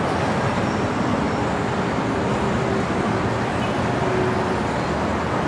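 Steady background ambience like distant road traffic, an even hiss and rumble with no distinct events.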